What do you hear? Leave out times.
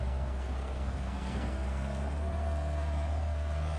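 Small outboard motor on an inflatable dinghy running steadily, pushing a sailboat from alongside, with water washing past the hulls.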